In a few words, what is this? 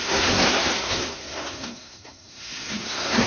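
rain poncho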